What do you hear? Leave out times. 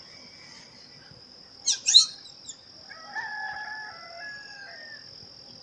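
Rural dawn chorus: a steady high insect drone under scattered short bird calls.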